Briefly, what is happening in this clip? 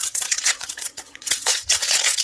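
Foil wrapper of a Yu-Gi-Oh! booster pack crinkling and tearing as the pack is torn open by hand.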